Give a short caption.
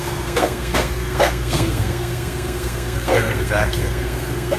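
Small refrigeration compressor of a salad rail cooler running with a steady hum while R-134a refrigerant is added; the tech takes the system to be low on charge.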